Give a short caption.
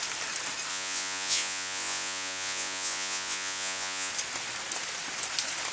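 Steady rain falling: an even hiss with frequent sharp ticks of single drops striking close by.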